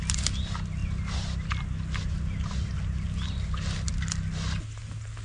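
Gloucestershire Old Spot gilts rooting and feeding in wood-chip mulch, with many sharp crunching clicks. Under them runs a steady low hum that drops in pitch about four and a half seconds in.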